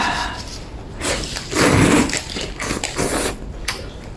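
A person slurping rice noodles from a bowl, with a few short noisy slurps; the loudest is about two seconds in.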